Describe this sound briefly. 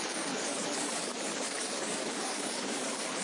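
River in flood, its fast, turbulent brown water rushing past with a steady, unbroken noise.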